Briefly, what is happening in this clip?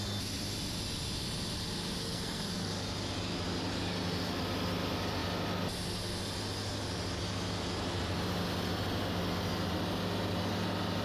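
Wood-Mizer portable band sawmill running steadily, its band blade sawing through a cant with a high hiss over the drone of the engine.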